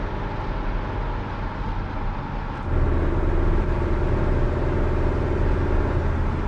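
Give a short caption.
Mercedes-Benz C-Class All-Terrain driving on the road: steady engine and tyre noise, its tone shifting abruptly several times.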